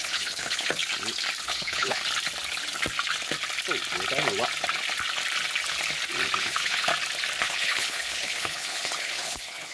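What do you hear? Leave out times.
Fish dropped into hot oil in a frying pan, sizzling and crackling as it deep-fries.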